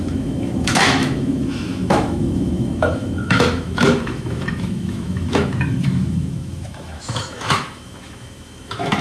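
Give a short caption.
Hard plastic parts of a food processor clicking and knocking as its pusher, lid, bowl and slicing disc are handled and snapped into place, about ten separate knocks.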